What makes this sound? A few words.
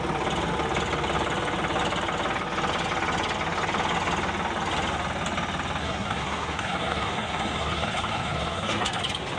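tractor engine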